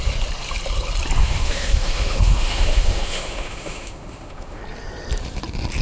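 Water from a garden hose running into an emptied Thetford toilet cassette's spout, partly filling it to rinse it out. The flow stops a little over three and a half seconds in, followed by a few light clicks and knocks.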